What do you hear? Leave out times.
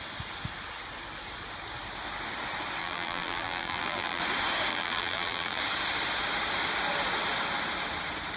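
Crushed gravel pouring out of a tipped dump truck bed through the open tailgate.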